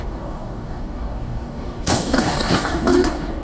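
A single 12-gauge shotgun shot about one and a half seconds in, a sharp crack that dies away quickly.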